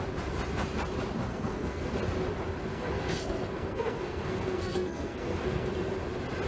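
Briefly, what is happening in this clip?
Loaded coal hopper cars of a freight train rolling past at track speed: a continuous rumble and clatter of steel wheels on the rails, with a steady hum.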